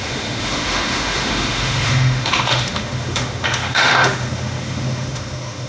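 Kitchenware being handled over a bowl: a few light clinks and knocks, then one sharp knock a little past the middle followed by a short rustling rush, over a steady low hum.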